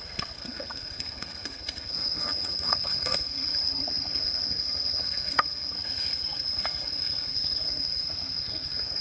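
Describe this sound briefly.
A small stream trickling over rocks.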